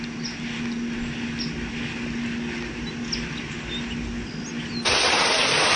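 Outdoor pond-side ambience: a steady low hum with a few faint, short bird chirps. About five seconds in, it cuts abruptly to a much louder, steady hiss.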